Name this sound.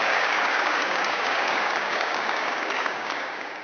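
applause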